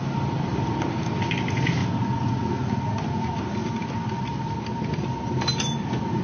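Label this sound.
machinery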